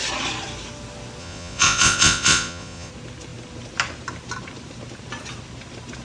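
A spoon stirring rice and vegetables in a pan, then knocked four times in quick succession against the pan, each knock ringing briefly. One lighter knock follows a little later.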